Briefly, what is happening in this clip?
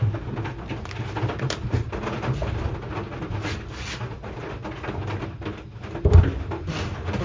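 Sharp knocks and clicks of tools being handled on a wooden worktop while a dowel-hole drill bit is fitted to a cordless drill.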